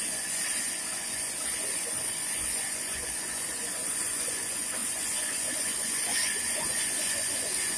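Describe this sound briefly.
Belt-driven bandsaw and its electric motor running with a steady hiss and no clear rhythm.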